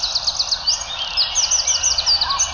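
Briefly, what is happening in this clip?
A dense chorus of birds chirping.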